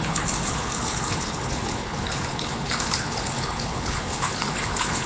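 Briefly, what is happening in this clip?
Hot brewed coffee poured in a thin stream from a glass server into a stainless steel bowl, splashing steadily into the pooling liquid.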